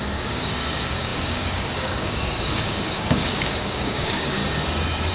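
Steady background hiss with a low rumble. About three seconds in there is a short knock and a brief rustle, from sneakers being handled.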